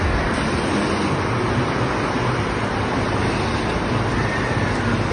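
Shallow river rushing steadily over stones, with wind rumbling on the microphone and a few louder gusts right at the start.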